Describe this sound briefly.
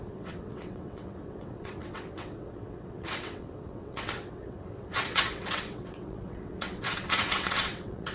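A Rubik's cube being turned by hand during a solve: quick runs of small plastic clicks as the layers are twisted, with short pauses between the runs.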